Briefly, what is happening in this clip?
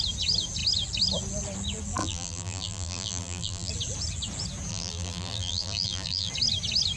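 Rufous-fronted prinia singing.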